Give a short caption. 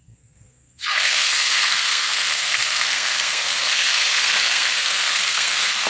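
Catfish pieces deep-frying in hot oil in a wok, a loud, steady sizzle.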